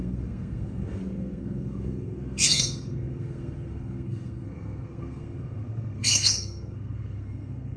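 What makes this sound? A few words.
lovebird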